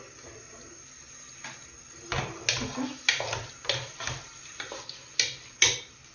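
Wooden spatula stirring a thick potato and aubergine curry in a pot, with a string of scrapes and knocks against the pot from about one and a half seconds in until about five and a half seconds in.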